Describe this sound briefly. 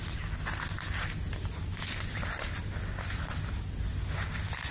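Clear Print File plastic negative sleeves crinkling as they are handled, faint.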